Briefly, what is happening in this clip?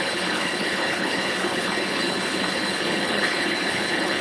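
Electrolux Time Manager front-loading washing machine running, a steady hum with a faint high tone and no change in pitch or level.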